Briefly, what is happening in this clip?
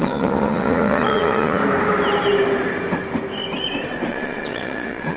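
Passenger train coaches passing close by at speed.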